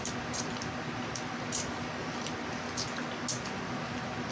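Small boiled crabs eaten by hand: scattered sharp cracks and clicks of crab shell being broken and chewed, the loudest about three and a half seconds in, over a steady low hum.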